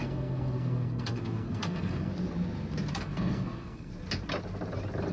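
Cab sound of the vintage NZH 'Blue Tram' A327 under way: a low motor hum that slowly falls in pitch, with half a dozen sharp clicks from the brass controller crank and running gear at irregular intervals.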